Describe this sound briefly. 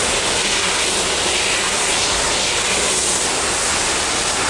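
Pistol-grip garden hose spray nozzle spraying water onto a soaked hanging rug: a steady hiss of spray striking the wet pile.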